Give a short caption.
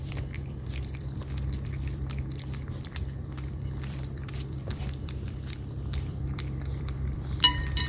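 Puppies eating wet food from a stainless steel bowl.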